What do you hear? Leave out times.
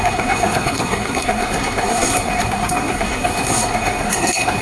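A steady mechanical hum with a constant whine that does not change.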